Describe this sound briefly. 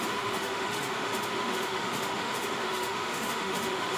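Benchtop metal lathe running steadily, spinning an aftermarket Stihl MS 660 chainsaw cylinder in its chuck. A constant motor and gear whine with an even, fast ticking over it.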